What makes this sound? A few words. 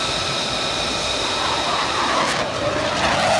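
fighter jet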